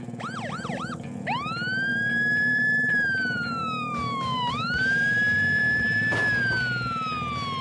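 Police car siren: three quick yelps, then a wail that climbs, holds and slowly falls, twice over, over a low steady rumble. One sharp knock a little past the middle.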